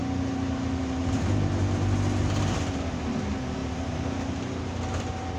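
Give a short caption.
Alexander Dennis Enviro200 single-deck bus's diesel engine heard from inside the saloon, idling steadily.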